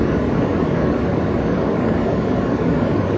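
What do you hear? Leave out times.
R160A subway car running along the track, heard from inside the car: a steady rumble of wheels on rail.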